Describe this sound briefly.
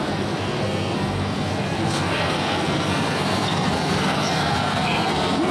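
Road traffic running steadily, with low engine hum under tyre and wind noise.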